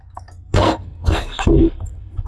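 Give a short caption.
Close-miked handling of a cardboard product box: irregular scraping, rubbing and tapping of cardboard and paper as the box is worked open and its inner sleeve slid out.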